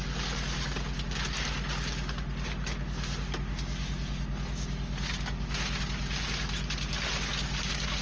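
Semi truck's diesel engine idling steadily, heard from inside the sleeper cab as a low, evenly pulsing rumble. Faint rustling of a plastic shower curtain and a few light handling clicks sit on top.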